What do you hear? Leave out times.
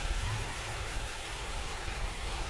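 Diced potatoes frying in oil in a pan, giving a steady, even sizzle.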